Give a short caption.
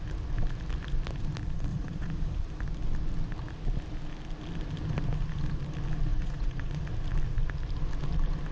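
Snowboard sliding and scraping over packed snow on a downhill run, with wind buffeting the microphone as a steady, uneven low rumble.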